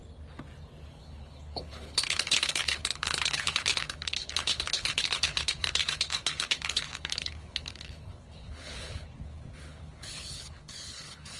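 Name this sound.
spray can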